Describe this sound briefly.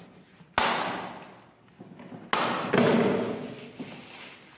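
Hard plastic wheel of a ride-on toy car being fitted onto its axle by hand.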